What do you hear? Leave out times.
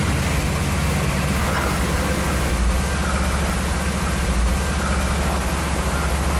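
Railway snowplow train ploughing through deep snow: a steady low rumble under a rushing hiss of thrown snow.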